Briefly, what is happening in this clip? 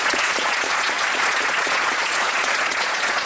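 Audience applauding: dense clapping starts suddenly and holds steady.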